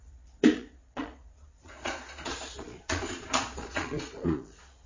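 A white plastic bucket being handled while a ceramic water filter is test-fitted into a hole drilled in it: a sharp hollow knock about half a second in, a lighter one just after, then a run of plastic scraping and knocking as the filter is pushed against the hole.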